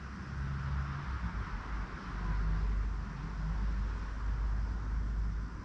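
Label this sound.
background rumble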